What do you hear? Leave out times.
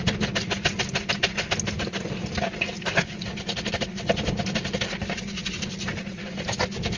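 Water splashing and trickling, with many irregular clicks and scrapes as something is washed.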